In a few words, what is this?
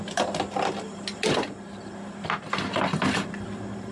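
air blow gun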